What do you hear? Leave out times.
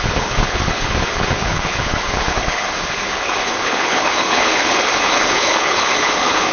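Lakoni pressure washer running steadily, its motor whining under the hiss of the water jet spraying against tiles.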